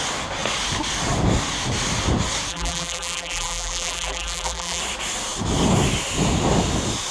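Hand sanding of a New Guinea walnut tabletop with a small piece of sandpaper: quick, regular back-and-forth rubbing strokes, several a second.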